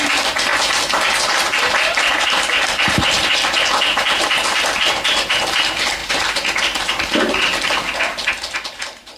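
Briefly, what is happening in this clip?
Audience clapping and cheering.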